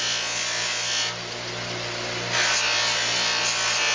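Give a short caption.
Bench buffer motor running with a steady hum, while a wooden pistol grip is pressed against the spinning buffing wheel again and again.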